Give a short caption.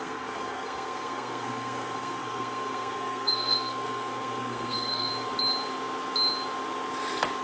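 Portable induction cooktop's touch controls beeping as its buttons are pressed.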